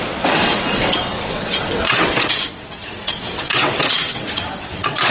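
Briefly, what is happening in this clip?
Steel ball-bearing drawer slide rails clinking and clanking against each other and against a small bench press as they are assembled, a quick irregular run of sharp metallic knocks.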